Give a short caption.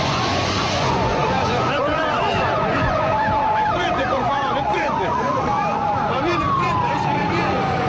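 Emergency sirens.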